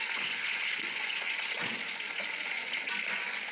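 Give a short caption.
Raw chicken pieces frying in hot olive oil in a stainless steel pot.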